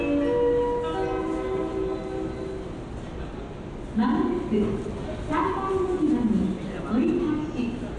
Japan, Kyōto-fu, Kyōto-shi, Shimogyō-ku, 京都府京都市下京区烏丸通塩小路下ル東塩小路町 Kyoto Station Building - 201811302220 JR Kyoto Station Kosei Line Platform
Title: 201811302220 JR Kyoto Station Kosei Line Platform
Date: 201811302220
Recorder: Zoom F1
Microphone: Roland CS-10EM
Location: Kyoto, Kyoto, Japan
GPS: 34.985487, 135.759484
Content: binaural trains platform people coughing noise alarm approaching kyoto japan japanese warning station night
30 November 2018